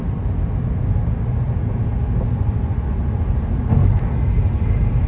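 Road noise inside a car moving at highway speed: a steady, loud low rumble of tyres and engine.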